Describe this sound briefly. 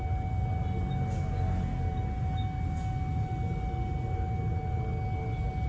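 Level-crossing warning alarm sounding one unbroken steady tone, over the low rumble of waiting motorcycles and an approaching KRL electric commuter train.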